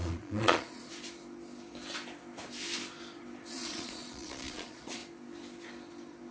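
Plastic embroidery unit of a CNY E900 embroidery machine being handled and set down on a wooden table: one knock a little under a second in, then a few faint taps over a faint steady hum.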